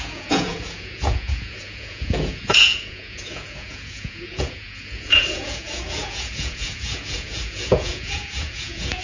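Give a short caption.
Wooden rolling pin rolling out naan dough on a floured wooden tabletop: soft rubbing and irregular knocks of wood on wood, with three sharper clicks.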